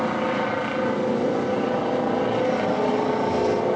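Helicopter in flight: a steady drone of engine and rotor.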